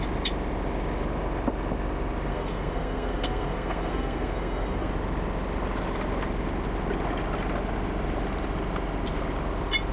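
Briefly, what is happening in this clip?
Steady hum of workshop machinery with a few sharp metallic clicks and taps.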